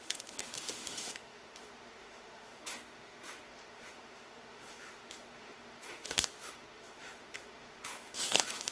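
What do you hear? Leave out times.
Plastic Muddy Buddies snack bag crinkling and rustling in short, scattered bursts as pieces are taken out and eaten.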